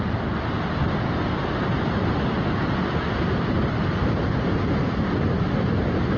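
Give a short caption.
Stormy sea surf: heavy waves breaking and washing up a sandy beach in a steady, even rush, with a low wind rumble on the microphone.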